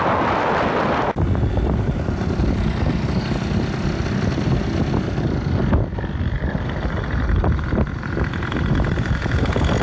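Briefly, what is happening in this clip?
Quad bike (ATV) engines running, with wind buffeting the microphone for much of the time and a couple of sharp knocks.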